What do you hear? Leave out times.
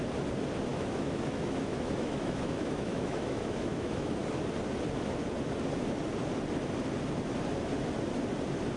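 Steady cabin noise of a C-130 Hercules four-engine turboprop in flight: an even, unbroken rush of engine and airflow noise, heaviest in the low-middle range.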